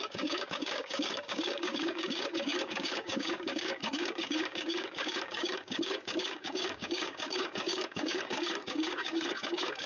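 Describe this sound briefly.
Small engine of an irrigation water pump running steadily, with a rapid, even pulsing beat.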